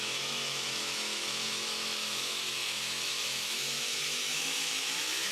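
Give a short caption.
Supercharged engine of a modified two-wheel-drive pulling truck at full throttle, dragging the weight sled.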